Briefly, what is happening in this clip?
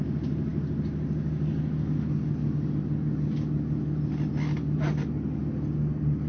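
The Cummins ISL inline-six diesel of a 2009 Nova Bus LFS, heard from inside the passenger cabin as the bus drives.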